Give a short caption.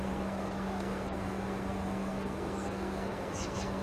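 Steady background noise with a constant low hum, and several brief high bird chirps.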